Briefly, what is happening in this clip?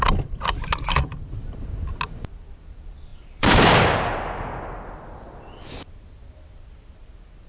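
A .30-06 bolt-action rifle.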